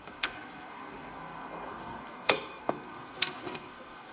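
Rear drum-brake shoe being fitted onto its backing plate by hand: a handful of sharp metal clicks and knocks, the loudest about two and a half seconds in.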